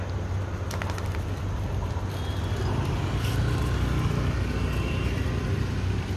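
Low, steady rumble of street traffic that swells around the middle as a vehicle passes, with a few faint clicks.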